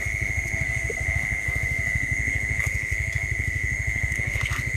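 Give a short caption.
A fast, even low throbbing under a constant high-pitched tone, with a few light splashes from hands groping in shallow muddy water.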